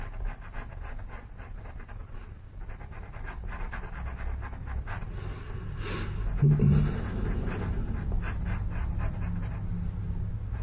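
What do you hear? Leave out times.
Pastel pencil scratching across textured pastel paper in quick short shading strokes.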